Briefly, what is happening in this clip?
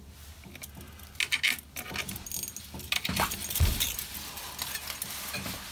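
A few sharp clicks and a light jangling rattle from gear being handled.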